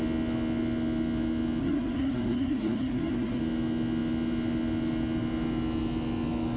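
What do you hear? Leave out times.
Boeing 737-800's CFM56-7B jet engines heard from inside the cabin in flight: a loud, steady roar with a constant humming drone.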